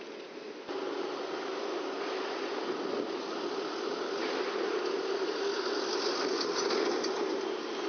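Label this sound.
vehicle noise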